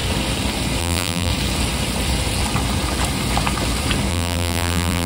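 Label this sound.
boiling water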